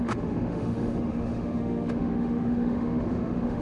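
Car running along the road, heard from inside the cabin: a steady engine hum over low road noise, with two short clicks right at the start.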